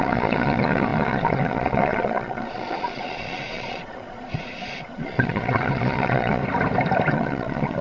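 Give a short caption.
Scuba regulator breathing underwater: a short hiss on each inhale.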